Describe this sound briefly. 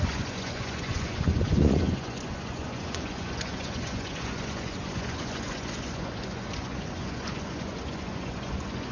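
Steady rain hiss with scattered ticks of individual raindrops.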